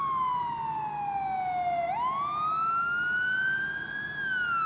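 Fire truck siren wailing: a slow wail that falls in pitch for about two seconds, sweeps back up, and starts to fall again near the end.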